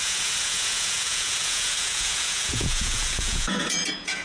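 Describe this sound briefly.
Pancake batter sizzling steadily in a hot cast-iron skillet.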